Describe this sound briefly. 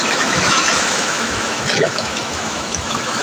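Sea water washing and trickling over a rocky shore.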